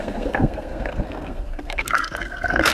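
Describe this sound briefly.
Pool water splashing and sloshing around a camera held on a pole in the water.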